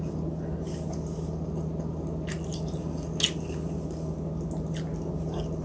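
A person quietly chewing a mouthful of baked egg, with a few soft wet mouth clicks, the loudest about three seconds in, over a steady low hum. A rustle begins right at the end.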